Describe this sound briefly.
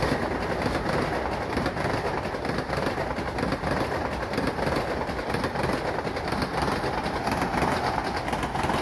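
Long Island Rail Road train passing by.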